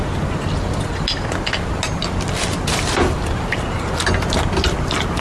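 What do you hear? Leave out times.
Scattered plastic clicks and taps from a hand-held lime squeezer being worked over a split fish on a cutting board, squeezing lime juice onto it.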